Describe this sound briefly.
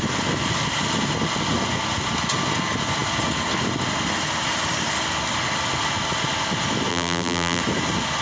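Maxxi Bimo 102 crawler combine harvester's diesel engine running steadily under load as the machine crawls on its tracks up loading ramps onto a truck bed.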